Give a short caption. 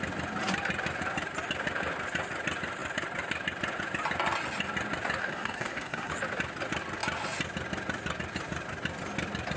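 Antique John Deere two-cylinder tractor engine running steadily under belt load, driving a stationary hay press by a long flat belt.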